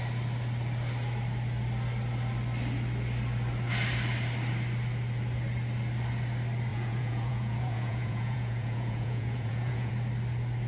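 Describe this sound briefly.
Steady low hum of the rink's large ventilation fans.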